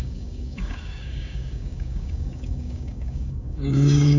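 A long, deep belch brought up by gulping carbonated Pepsi, coming near the end and dropping slightly in pitch as it stops, over a low steady rumble.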